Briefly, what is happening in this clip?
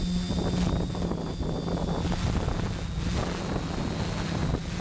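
Quadcopter's four brushless motors and propellers droning steadily with a thin high whine, heard from the camera mounted on the craft.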